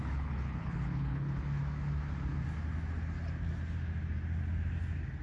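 Road traffic: a motor vehicle's engine hum with tyre noise, a steady low drone lasting several seconds.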